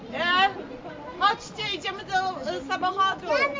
Pasaje Puertito Sau, El Puertito, Santa Cruz de Tenerife, Hiszpania - Nightfall at El Puertito
Everybody already left the beach. Two girls are still dancing. Kids don't want to go back home.
10 February 2019, ~18:00